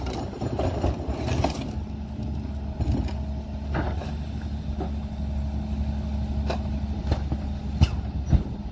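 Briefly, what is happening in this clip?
A McNeilus rear loader's packer cycling on a Mack LE garbage truck. The diesel engine is held at raised speed to drive the hydraulics.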